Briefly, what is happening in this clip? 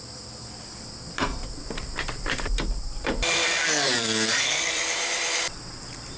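Cordless angle grinder with a cutting disc: a few clicks and knocks of handling, a short run of the motor that winds up and falls away.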